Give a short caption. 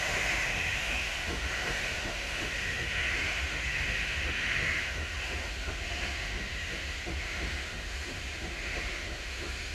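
Passenger carriages rolling past with a steady hissing rush. After a cut, steam locomotive 3801, a streamlined 4-6-2, works a train.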